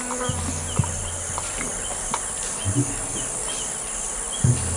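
Forest insects making a steady high drone, with short chirps repeating higher up. A low steady hum comes in about half a second in, fades around the middle and returns near the end, where a couple of short knocks are heard.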